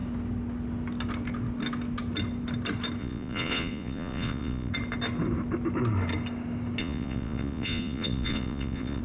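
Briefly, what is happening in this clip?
Aluminium crankcase side cover of a Honda EU3000i generator engine being worked by hand onto the block and its guide pins.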